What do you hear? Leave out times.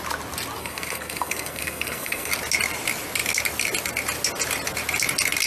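Spray paint cans being shaken, the mixing balls inside rattling in bursts of metallic clicks.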